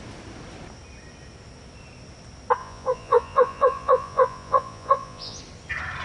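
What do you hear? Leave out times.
Wild turkey calling.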